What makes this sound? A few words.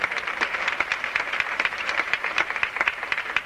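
audience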